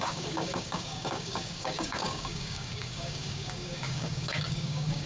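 Metal ladle scraping and clinking against a metal frying pan while chopped onions and bell peppers sizzle in oil. The clinks come thick for the first couple of seconds, with one sharper clink about four and a half seconds in.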